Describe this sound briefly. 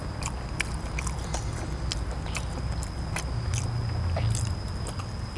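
A person chewing food close to the microphone.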